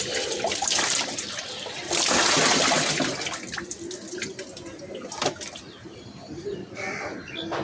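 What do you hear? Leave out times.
Water splashing and streaming as long, soaked hair is lifted out of a plastic tub of water and dipped back in, the water pouring off the hair into the tub.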